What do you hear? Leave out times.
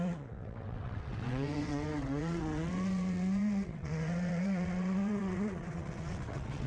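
Yamaha YZ125 two-stroke single-cylinder dirt bike engine under way, its pitch repeatedly climbing as it revs and falling back off throttle.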